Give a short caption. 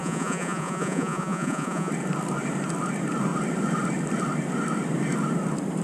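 Steady wind on the microphone and surf, with a faint whir that comes and goes from a spinning reel being cranked to retrieve line.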